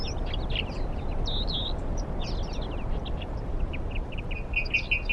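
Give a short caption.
Songbirds chirping and calling.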